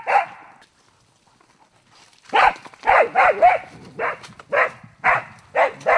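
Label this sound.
dog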